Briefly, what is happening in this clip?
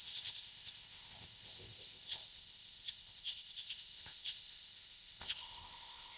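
Dense, steady chorus of insects, a constant high-pitched hiss, with scattered light clicks and rustles through it.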